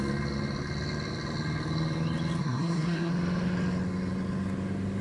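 A motor vehicle's engine running steadily, its pitch rising slowly.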